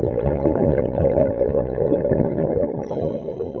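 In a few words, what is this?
regulator bubbles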